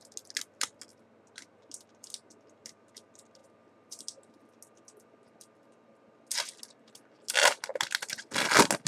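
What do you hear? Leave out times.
A foil booster pack wrapper being handled: scattered small crinkles and crackles.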